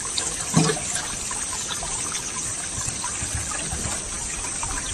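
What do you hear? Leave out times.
Water gurgling and trickling faintly into a plastic jerrycan held under the surface of a shallow muddy pool to fill it.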